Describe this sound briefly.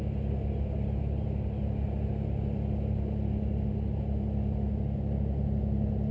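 Low, steady drone of a passing boat's engine, a deep hum that grows slightly louder over the stretch.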